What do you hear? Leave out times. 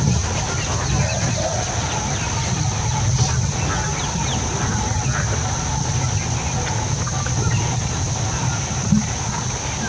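Open-air wildlife ambience: scattered faint bird chirps and calls over a steady high hiss and a low steady rumble.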